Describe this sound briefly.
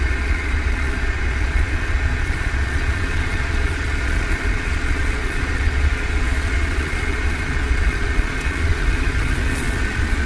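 Steady low rumble and a faint high hum heard inside the passenger saloon of a 1963 Düwag GT6 tram that is standing in traffic, with street traffic outside.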